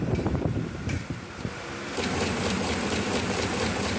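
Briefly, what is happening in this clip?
CNC broom tufting machine running, its tufting head rapidly punching bundles of plastic bristles into a broom head: a fast, steady mechanical clatter of strokes over a machine hum.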